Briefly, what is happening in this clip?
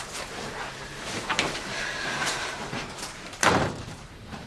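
Door sounds.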